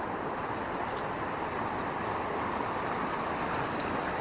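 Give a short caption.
Mountain river rushing over rocks, a steady, even rush of water.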